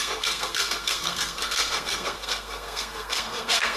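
Parmesan being grated on a stainless steel box grater, a quick run of rasping strokes, about four a second.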